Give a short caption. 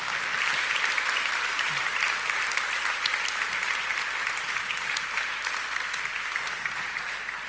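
Audience applauding steadily.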